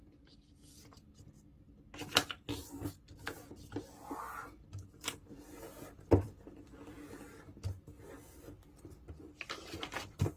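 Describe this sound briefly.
Sheet of white copy paper being folded, creased and unfolded by hand on a tabletop: irregular rustles, crinkles and sharp crease strokes, louder at several points.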